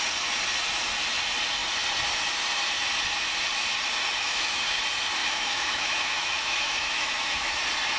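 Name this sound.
steam locomotive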